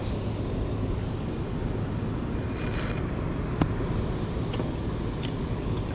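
Steady wind and water noise on a moving fishing boat, with a low steady hum underneath and a single sharp tick about three and a half seconds in.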